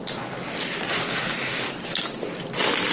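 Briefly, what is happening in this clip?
Close-miked chewing of crunchy chips: irregular sharp crunches, about a dozen, with softer chewing between them.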